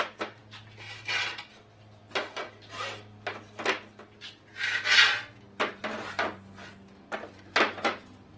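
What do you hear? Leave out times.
Wooden boards being set down and slid into place across a bed frame's slats: an irregular string of wood-on-wood knocks and clatters with short scraping slides.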